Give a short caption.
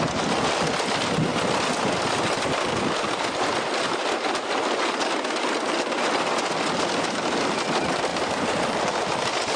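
Wooden roller coaster train running along its track at speed, with the wheels making a steady, loud rush of noise and wind buffeting the microphone.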